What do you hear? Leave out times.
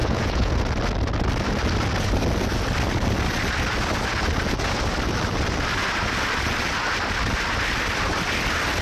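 Wind rushing over the microphone with the steady rumble of a moving vehicle on the road.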